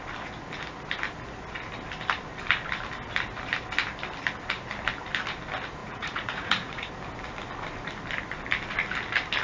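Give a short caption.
Irregular crackling and crinkling from an MRE flameless ration heater bag, just activated with water, with many small close-spaced ticks throughout.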